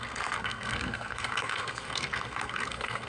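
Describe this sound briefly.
A metal straw stirring ice in a glass mason-jar mug of lime-ade.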